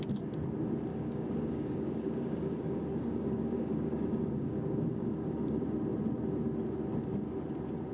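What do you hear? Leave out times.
Steady car driving noise heard from inside the cabin: engine and tyres running on a rain-wet road.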